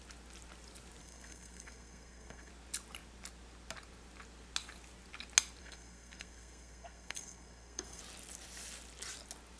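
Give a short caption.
Creamy carbonara noodles being stirred and lifted with a silicone spatula in a nonstick electric pan: soft wet squishing, with scattered light clicks of the utensils against the pan and bowl.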